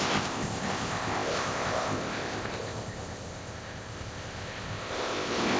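DJI Matrice 300 quadcopter's propellers humming with a rush of rotor wash as it takes off and climbs. The hum grows fainter as it rises away and louder again near the end.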